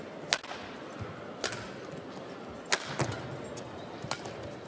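Badminton rackets striking a feather shuttlecock in a rally: sharp, short hits about a second apart, over a low hum of the arena.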